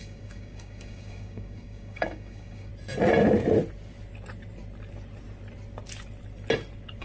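Knife and fork clicking against a plate while eating pancakes, a few separate sharp clicks, with a louder, half-second noisy sound a little over two and a half seconds in.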